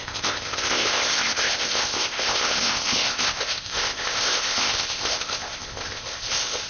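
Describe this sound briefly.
Rustling and crinkling of cloths and sponge packaging being handled and set into a plastic storage organizer, with a few light knocks on the plastic.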